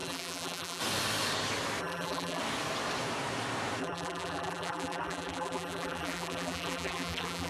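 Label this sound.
traffic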